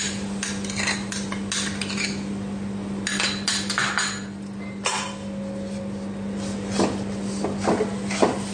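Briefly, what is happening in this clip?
Wooden spatula scraping and knocking against a metal kadhai while roasted semolina is mixed with cream, in irregular strokes, over a steady low hum.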